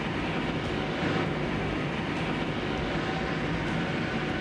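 Heavy military vehicle running: a loud, steady mechanical noise with a low hum, joined by a faint steady whine near the end.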